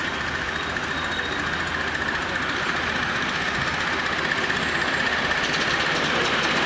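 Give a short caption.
Miniature live-steam locomotive on a raised track approaching with passengers aboard.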